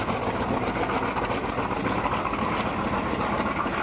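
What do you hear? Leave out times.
Ilyushin Il-14's right-side Shvetsov ASh-82T fourteen-cylinder radial piston engine running steadily at idle, loud and continuous, while the left engine stands with its propeller still.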